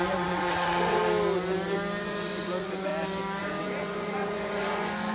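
Small model airplane engine running steadily at high revs on the ground, a constant buzzing hum.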